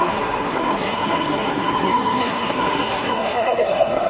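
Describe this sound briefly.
New York City subway L train arriving at an underground station.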